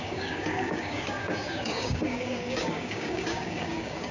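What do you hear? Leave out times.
Scattered sharp metal clicks and taps from a long hand tool working the hub of a washing machine motor's pulley on its shaft, with birds chirping faintly in the background.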